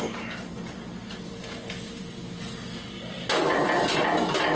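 Metal fire pot of a coal forge being set down into the hole cut in the sheet-metal forge table, scraping and clanking against the edges of the hole. The clanking starts about three and a half seconds in and ends with one sharp clank.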